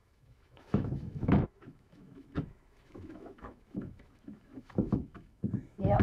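Irregular hollow clunks and knocks from a kayak's framed seat being grabbed, shifted and lifted against its plastic hull. The loudest come just over half a second in and again about four and a half seconds in.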